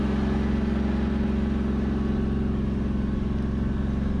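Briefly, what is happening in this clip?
Four-wheel-drive's engine running as it drives slowly along a dirt bush track.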